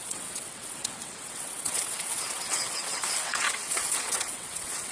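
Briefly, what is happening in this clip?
Nadya log fire, two long logs laid one on the other, crackling with frequent sharp pops and ticks over a soft hiss.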